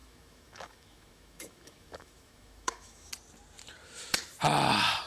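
Man drinking from a paper coffee cup: a few faint mouth clicks and small taps, then a sharp click and a loud breathy burst lasting about half a second near the end.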